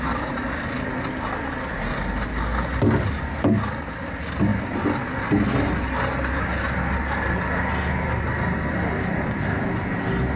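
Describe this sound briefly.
XZ38 squeeze hose pump running steadily as it transfers mud: a constant mechanical hum with a faint steady whine, broken by a few sharp knocks.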